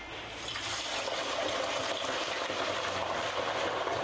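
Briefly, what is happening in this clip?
Pork tumbong (intestine) deep-frying in a pot of hot oil, sizzling and crackling hard.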